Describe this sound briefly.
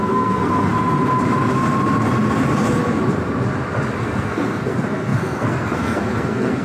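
Electric train accelerating along the platform.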